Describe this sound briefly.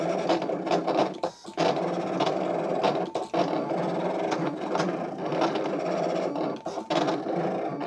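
Brother ScanNCut CM350 cutting machine running a cut: its motors drive the blade carriage and mat with a steady whir and light ticking.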